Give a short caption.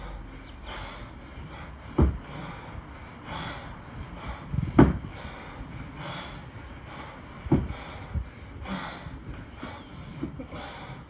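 A kettlebell lifter breathing hard and forcefully through a set of one-arm long cycle (clean and jerk) with a 24 kg kettlebell.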